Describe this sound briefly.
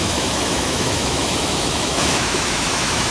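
Steady rush of a mountain river, the Misen River, with no pause.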